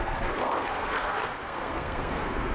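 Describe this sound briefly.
F-15J Eagle fighter's twin jet engines passing overhead.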